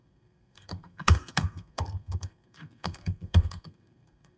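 Computer keyboard typing: quick, uneven runs of key clicks that start after about a second of quiet, with a short pause near the end.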